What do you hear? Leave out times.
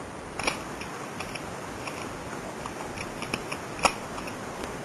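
Hands handling a plastic Bakugan Spin Dragonoid toy: a few faint, short plastic clicks.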